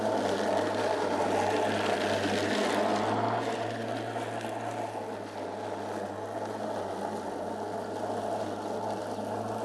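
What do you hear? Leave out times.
Greenworks electric lawn mower running while cutting grass and dandelions.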